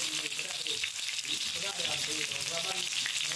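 Freshly pounded shallot, garlic and lemongrass paste sizzling and crackling steadily in hot oil in a wok.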